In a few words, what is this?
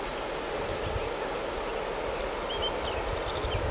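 bird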